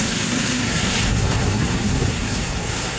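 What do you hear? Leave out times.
Electric arc welding on sheet steel: a steady buzzing hum under a crackling hiss.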